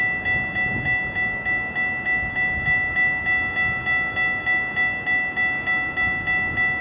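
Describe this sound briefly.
A railroad warning bell ringing in rapid, even strokes.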